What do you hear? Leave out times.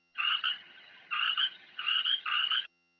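A frog croaking in two runs of about four short two-part croaks each, with a pause between the runs.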